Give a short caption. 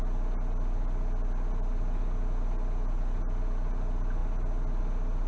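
Heavy truck's diesel engine idling steadily, heard from inside the cab.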